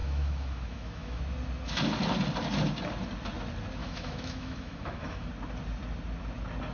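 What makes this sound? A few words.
excavator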